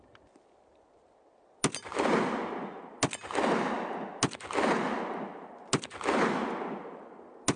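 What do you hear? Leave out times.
AMT Automag III pistol in .30 Carbine fired single shots.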